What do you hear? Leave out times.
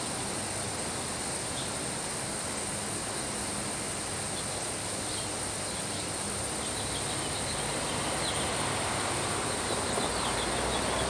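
Steady summer rain falling on grass, an even hiss.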